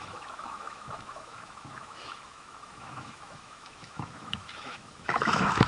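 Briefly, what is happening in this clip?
Water splashing and lapping against a sea kayak's hull as it is paddled, in uneven surges that change abruptly several times.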